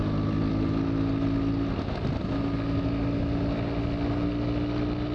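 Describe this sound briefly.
Vintage two-stroke Lambretta and Vespa scooter engines running at cruising speed on the move, with wind rushing over the microphone.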